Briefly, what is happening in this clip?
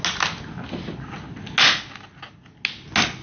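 Plastic retaining clips of a Dell Latitude 5470's bottom cover snapping loose one after another as the cover is pried off by hand. They make a series of sharp clicks.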